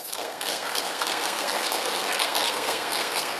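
Audience applauding, breaking out suddenly and keeping up steadily.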